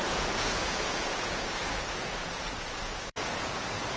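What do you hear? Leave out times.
Waves washing against rocks and wind buffeting the microphone.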